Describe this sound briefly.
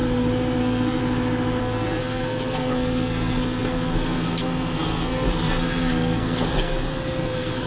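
Caterpillar 432F2 backhoe loader's diesel engine and hydraulics running steadily under load while the backhoe digs, heard from inside the cab, with a steady whine over the engine drone.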